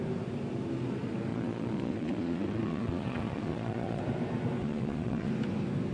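Several racing muscle-car engines running together as a pack of cars goes through a corner, a steady mix of overlapping engine notes.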